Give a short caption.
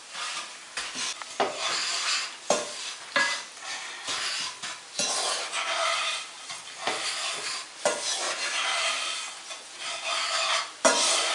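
Wooden spatula stirring and scraping breadcrumbs as they toast in butter in a pot, in irregular strokes with occasional sharp knocks of the spatula against the pot.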